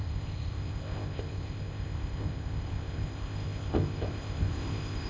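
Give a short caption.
KiRo 47 diesel railcar approaching along the track: a steady low diesel rumble that grows louder as it nears.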